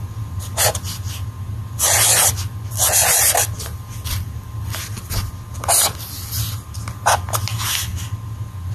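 Felt-tip marker writing on a paper notepad: short scratchy strokes, the two longest about one and a half to three and a half seconds in, and a sharper, louder stroke about five and a half seconds in. A low steady hum runs underneath.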